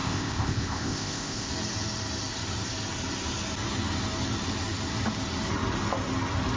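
Pineapple rings and shrimp sizzling on a hot flat-top griddle, a steady hiss over a low, steady rumble.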